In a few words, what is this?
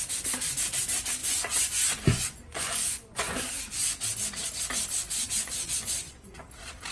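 sandpaper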